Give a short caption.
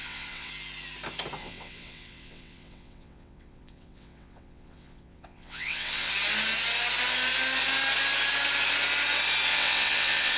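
Flexible-shaft rotary carving tool running at high speed, its bit cutting and shaping the wooden carving.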